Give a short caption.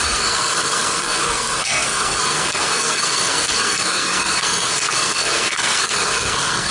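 Mixer tap running steadily into a ceramic washbasin as the sink is rinsed.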